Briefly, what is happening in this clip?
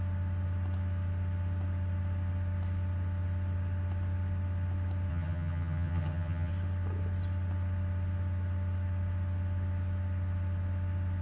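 Steady electrical mains hum with a ladder of buzzing overtones, picked up by the recording chain, unchanging throughout.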